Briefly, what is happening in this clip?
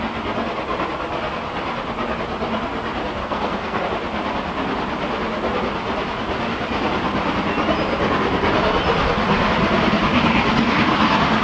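LSWR Urie S15 4-6-0 steam locomotive working hard up a steep 1-in-60 bank, its exhaust beat growing steadily louder as the train approaches.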